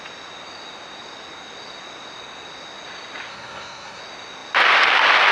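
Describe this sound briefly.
Rainforest insects chirring steadily at night, high-pitched and continuous, as picked up by trail-camera microphones.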